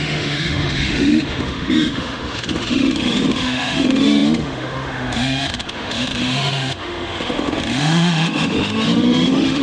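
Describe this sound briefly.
KTM dirt bike engine heard from the rider's seat, its pitch rising and falling again and again as the throttle is opened and eased off, over wind and tyre noise on the gravel trail.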